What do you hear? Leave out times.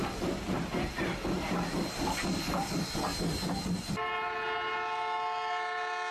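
Steam locomotive working hard through snow drifts, its exhaust chuffing in a steady beat that quickens as it gathers speed.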